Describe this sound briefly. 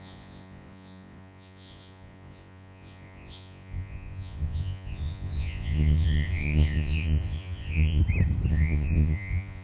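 Small birds chirping and twittering in several busy bursts.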